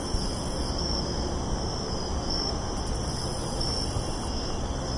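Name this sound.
cricket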